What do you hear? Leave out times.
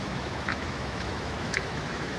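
Shallow mountain river (the Silinka) rippling steadily over pebbles, running very low, with a few faint clicks.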